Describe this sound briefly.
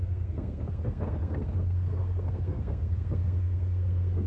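Ferry's engine giving a steady low drone, with wind buffeting the microphone in gusts.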